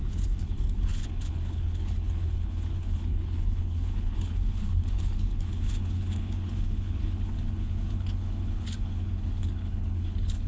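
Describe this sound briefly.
Tofaş Doğan car driving, heard from inside the cabin: a steady low engine drone with frequent short rattles and knocks from the car's interior.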